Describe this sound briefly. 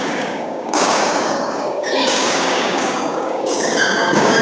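Badminton rally.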